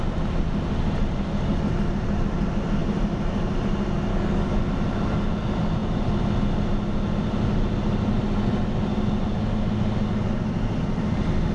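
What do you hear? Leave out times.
Engine and tyre noise heard inside a truck's cab at highway speed.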